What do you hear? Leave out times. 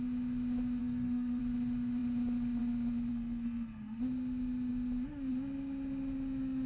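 Yamaha YZF-R6 sport bike's inline-four engine running at high, fairly steady revs under way, with wind noise.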